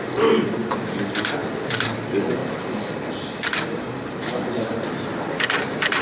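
Camera shutters clicking in quick pairs and triplets, several times over a faint room murmur.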